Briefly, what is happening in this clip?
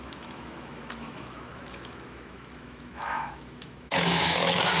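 Electric hand mixer beating mascarpone into an egg yolk mixture in a glass bowl.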